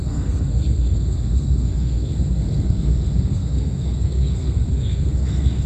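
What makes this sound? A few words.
insects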